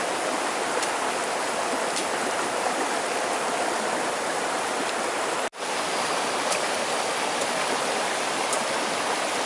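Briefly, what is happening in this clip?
Flowing water rushing steadily.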